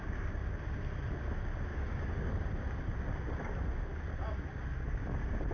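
Steady low rumble of a Cabo 40 sportfishing boat's diesel engines under way, with water rushing along the hull and wind buffeting the microphone.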